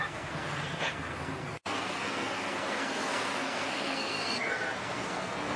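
Steady rumble of a bus in motion, engine and road noise, cut off abruptly about two seconds in. It is followed by a steady noisy roar of street traffic.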